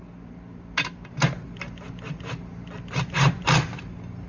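Steel battery mounting bracket being shifted by hand against the battery's steel case and a wooden pallet. A few sharp knocks and scrapes, one about a second in and a cluster about three seconds in.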